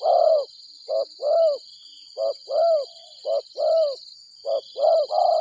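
Spotted dove (tekukur) cooing in a repeated phrase: a short coo followed by a longer, arched coo, given five times, with the last phrase ending in two long notes. A steady high-pitched buzz runs underneath.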